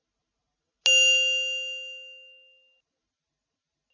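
A single bell-like chime, struck once about a second in and ringing out, fading away over about two seconds.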